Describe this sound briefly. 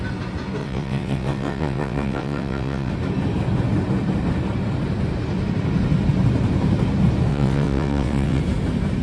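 Train passing.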